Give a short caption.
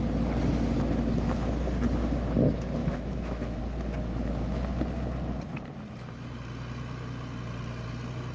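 Tractor engine running steadily under load, with scattered knocks and rattles as the log-laden forestry trailer rolls over the rough, rutted track.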